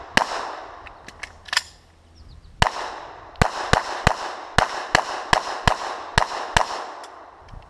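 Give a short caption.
9mm Glock 34 pistol fired in quick strings on a timed course of fire.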